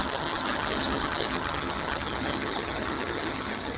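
Water running steadily along a levada, a Madeiran irrigation channel: an even, continuous rush of flowing water.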